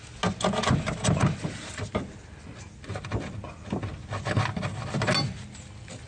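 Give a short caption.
Pry bar scraping and chipping old caulking and mastic off a plumbing vent flashing on a concrete tile roof: irregular scrapes and metal knocks, with a sharp knock late on the loudest.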